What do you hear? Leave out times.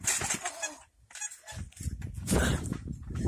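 Trampoline being jumped on.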